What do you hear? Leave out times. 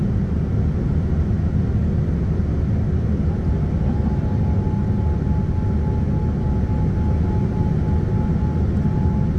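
Cabin noise of a Boeing 787-10 in flight, heard by the wing: a loud, steady rumble of airflow and engines.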